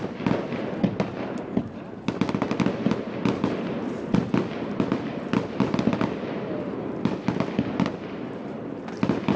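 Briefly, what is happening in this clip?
Fireworks display: many sharp bangs in quick succession.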